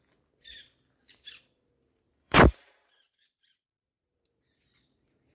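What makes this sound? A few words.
gun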